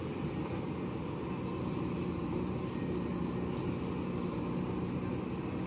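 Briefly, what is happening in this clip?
JCB backhoe loader's diesel engine running steadily under load as the backhoe arm digs mud, a continuous even drone.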